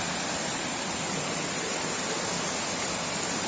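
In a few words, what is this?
stream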